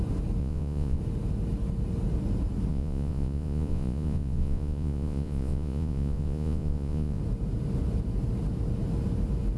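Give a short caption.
Cabin noise of a Boeing 737-700 on final approach with the flaps down: a steady low rumble of airflow and its CFM56 engines, with a steady hum running through it.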